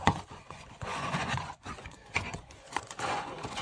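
Cardboard trading-card blaster box being opened by hand. A sharp click as the flap comes free, then two stretches of scraping and rustling as the packs slide out of the box.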